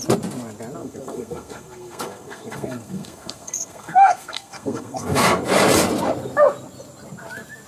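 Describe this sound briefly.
Hunting dogs barking and whining in short bursts, on and off, with people's voices in the background.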